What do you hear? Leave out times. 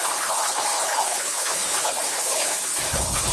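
CNC plasma table torch cutting steel plate: a steady, loud hiss of the plasma arc.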